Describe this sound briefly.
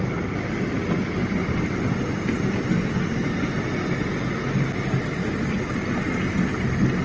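OO gauge model steam locomotive, a Drummond 700 class, running along the track hauling a train of luggage vans.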